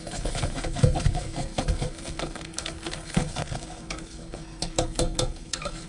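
Wire whisk beating pancake batter in a glass measuring bowl: quick, irregular ticks of the wires against the glass over a wet stirring sound.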